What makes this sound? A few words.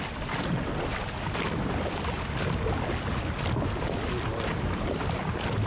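paddles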